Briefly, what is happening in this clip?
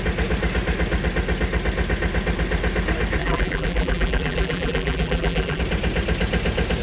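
Small river tour boat's engine running steadily at low speed.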